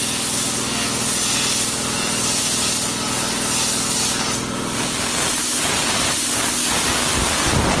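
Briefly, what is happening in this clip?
Compressed air jetting continuously from a handheld air blow gun: a loud, steady hiss.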